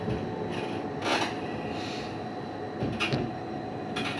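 CAF Urbos 3 tram running slowly on street track, heard from inside the driver's cab: a steady rumble of wheels on rail with a faint steady whine, and three short, higher-pitched rasping bursts as it takes a curve.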